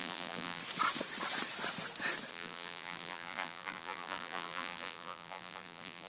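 A dog panting faintly close by, with soft irregular rustles of footsteps in grass.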